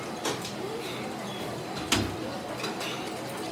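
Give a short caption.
Gym room sound: low background voices with a few sharp metallic clinks of gym equipment.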